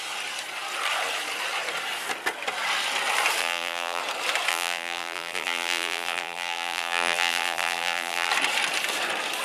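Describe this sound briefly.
Small plastic wheels of a Playmobil toy bicycle and its child trailer rolling and rattling over a hard floor, with many small clicks.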